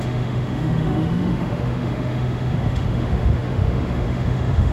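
Steady low hum of refrigeration and air-conditioning compressor units running, with an uneven low rumble underneath.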